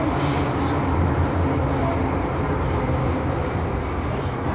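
Steady running rumble of an MTR M-Train, heard from inside a passenger car as it travels between stations.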